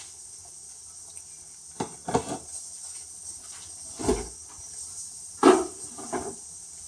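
A few light knocks and clatters of kitchen items being handled, the loudest about two thirds of the way in, over a faint steady hum.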